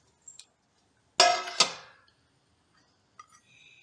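Stainless steel kitchen vessels clanking together: two ringing metal clanks in quick succession about one and a half seconds in, fading out, with a few light clinks before and after.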